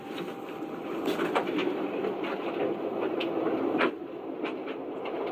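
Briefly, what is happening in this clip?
A doorbell ringing.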